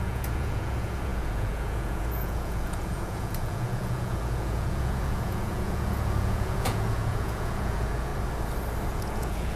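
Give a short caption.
Transperth city bus 3306 heard from the front seat inside the cabin: engine and road noise make a steady low drone.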